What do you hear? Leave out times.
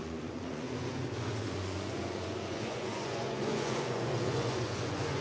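Dirt-track modified race cars' V8 engines running around the oval, their pitch rising and falling in long sweeps as the cars accelerate, lift and pass by.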